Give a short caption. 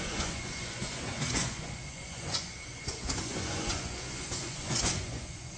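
Thermoforming machinery running: a steady low rumble and hum with a thin high tone held throughout, broken by frequent sharp metallic clanks and clicks.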